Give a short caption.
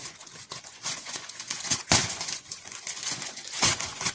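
White plastic postal bag crinkling and rustling as hands pick at its packing tape and tear it open, with irregular sharp crackles.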